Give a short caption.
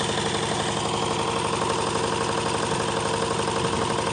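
Generator engine running steadily, with a knocking beat, while it powers a borewell pump; water gushes and splashes from the outlet pipe into the pit.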